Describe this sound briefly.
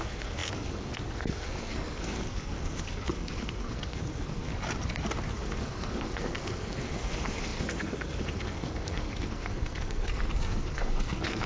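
Pigs eating sweetcorn leaves: irregular, crisp crunching and champing clicks as they chew and root in the soil.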